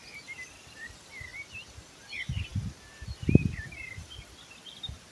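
Small birds chirping and twittering in short scattered calls, with low gusts of wind buffeting the microphone, strongest about two and a half and three and a half seconds in.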